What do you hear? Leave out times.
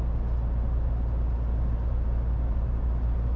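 MAN TGX 18.440 truck on the move: its diesel engine and the road noise make a steady low drone that doesn't rise or fall.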